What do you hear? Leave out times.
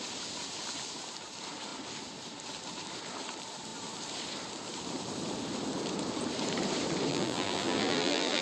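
Snowboard sliding over snow with wind rushing on a phone's microphone.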